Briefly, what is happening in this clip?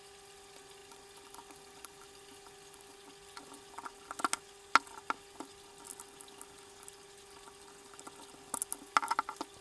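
Scattered plastic clicks and taps as a small Bluetooth speaker's circuit board and plastic housing are fitted back together by hand.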